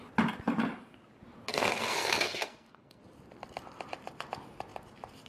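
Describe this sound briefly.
Bonsai substrate being scooped from a bucket and poured into a pot with a plastic soil scoop.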